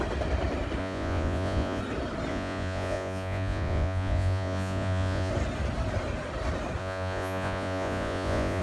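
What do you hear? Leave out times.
Double-stack container cars of a freight train rolling past at track side: a steady rumble and clatter of steel wheels on the rails, with a steady whine from the wheels over it.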